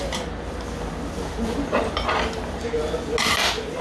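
Metal spoon and utensils clinking against stainless steel bowls and pots during a meal: scattered clinks, with a louder clatter near the end.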